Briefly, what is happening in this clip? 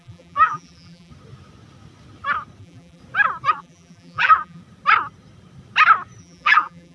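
Grey francolin calling.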